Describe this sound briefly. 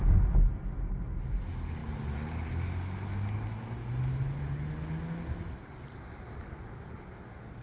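Road traffic on wet pavement: tyre hiss and wind buffeting the microphone.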